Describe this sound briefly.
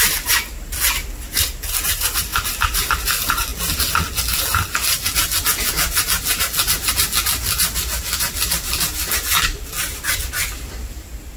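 Nylon cleaning brush scrubbing the polymer frame of a Springfield XD9 pistol, loosening dirt.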